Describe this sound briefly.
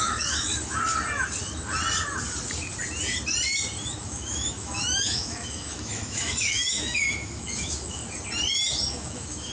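Babblers calling.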